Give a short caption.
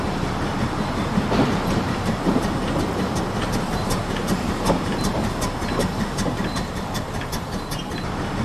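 Narrow-gauge 0-4-0 steam locomotive pulling passenger coaches along the track, with many rapid clicks from the wheels and running gear over a steady running noise, growing louder as the train comes closer.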